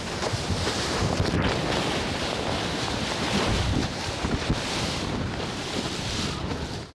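Wind buffeting the microphone over the rush of breaking surf, a loud steady roar that cuts off suddenly near the end.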